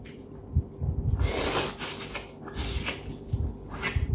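Close mouth and hand sounds of eating a cooked shrimp: a short hissing in-breath about one and a half seconds in, then soft smacking and small clicks as the shrimp goes to the mouth.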